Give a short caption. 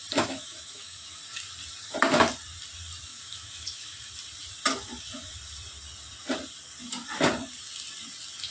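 Potato pakoras deep-frying in hot oil: a steady sizzle.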